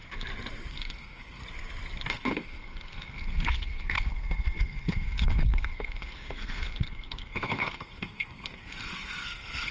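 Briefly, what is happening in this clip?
Sea water sloshing against a small boat's hull.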